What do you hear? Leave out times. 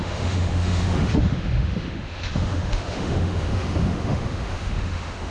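Small motorboat running at speed over choppy sea: a steady low engine hum under the rush of water along the hull, with wind buffeting the microphone.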